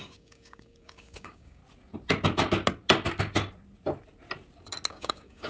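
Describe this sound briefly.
Hammer striking a plywood piece held in a steel bench vise.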